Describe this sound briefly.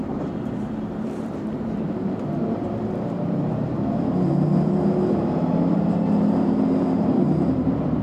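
Articulated Mercedes-Benz Citaro G C2 natural-gas city bus heard from inside the cabin, its engine pulling hard under full throttle.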